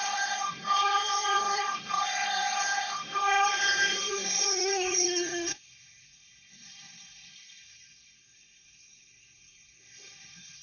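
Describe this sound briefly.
CNC engraving machine spindle whining at a steady high pitch as it cuts a metal workpiece.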